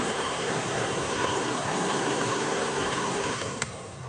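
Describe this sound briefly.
KitchenAid stand mixer beating cream with its wire whisk attachment in a steel bowl.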